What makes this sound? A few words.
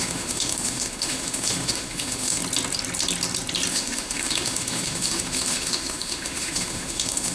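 water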